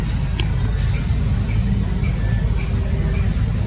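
Steady high-pitched chorus of insects buzzing in the surrounding forest over a low steady rumble, with a couple of sharp clicks a little over half a second in.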